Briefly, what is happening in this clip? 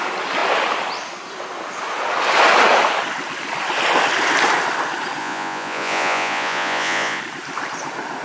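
Small waves washing onto a sandy beach.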